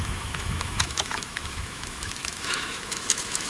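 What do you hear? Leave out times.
Meltwater dripping during a thaw: irregular light ticks and patter of drops, over a low uneven rumble.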